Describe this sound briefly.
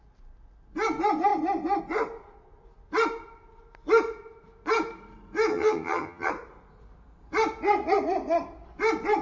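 A dog barking repeatedly, in runs of one to four quick barks with short pauses between them.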